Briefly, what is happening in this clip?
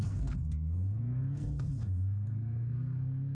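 Tuned VW Golf IV 1.9 TDI ARL diesel, about 180 hp with a straight-through exhaust, launching from a standstill with launch control and accelerating hard through the gears, heard from inside the cabin.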